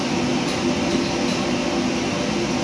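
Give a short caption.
Steady noise of commercial wok burners and the extractor hood fan, with scattered clinks of a metal ladle and spatula against a wok.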